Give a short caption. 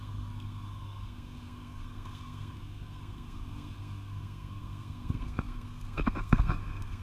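Steady low hum of a convenience store's refrigerated drinks cabinets.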